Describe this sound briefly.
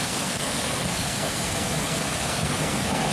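Torrential rain driven by strong downburst winds: a loud, steady rush of downpour, with wind buffeting the microphone.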